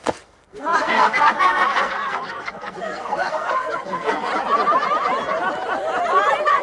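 A single sharp crack, then a crowd of many people laughing together, lots of voices overlapping, from about half a second in.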